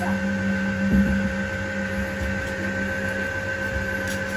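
Steady electrical hum made of a few constant tones, with a soft low thud about a second in.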